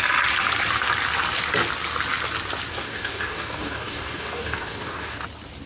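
Egg mixture with sliced potatoes and onions pouring into hot oil in a frying pan, sizzling softly as it hits; the hiss fades and stops about five seconds in. A single sharp click about one and a half seconds in.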